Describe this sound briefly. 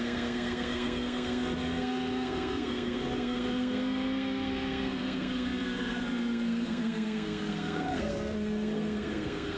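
BMW S1000RR inline-four engine running under way in a low gear.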